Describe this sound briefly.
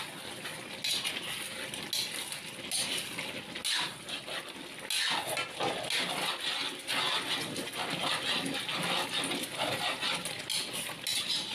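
Metal ladle stirring chicken stew in a large aluminium wok, clinking and scraping against the pan in repeated, irregular knocks, over a steady hiss from the simmering sauce.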